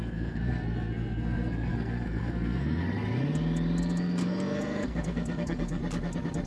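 Chevrolet Corvette V8 running steadily, then rising in pitch as it revs up about two and a half seconds in, and holding at a steady higher speed after that.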